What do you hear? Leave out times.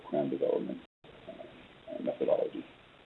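A man's voice speaking in two short phrases with a pause between them.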